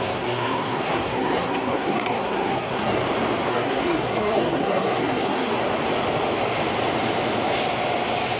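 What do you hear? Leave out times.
Taiwan High Speed Rail 700T bullet train running through a station at speed: a steady rushing roar of wheels and air.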